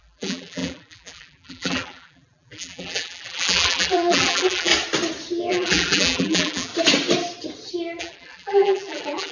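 Plastic building tiles clicking and knocking together as a child builds with them, with the sharpest knock about three and a half seconds in. A child's voice, without clear words, runs over the clatter from just after that knock and again near the end.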